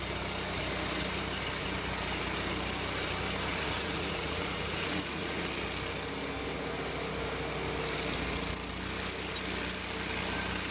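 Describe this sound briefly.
Vermeer SC252 stump grinder's Kohler 27 hp V-twin engine running steadily and loudly, while the cutter wheel grinds a tree stump into chips. The grinding noise eases briefly a couple of times as the wheel sweeps across the stump.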